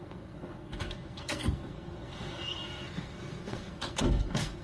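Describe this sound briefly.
Scattered knocks and bumps of someone moving about a small room.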